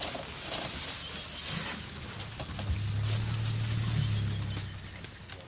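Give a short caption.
An African elephant herd moving and feeding through dry bush: irregular snapping, rustling and crunching over a low hum.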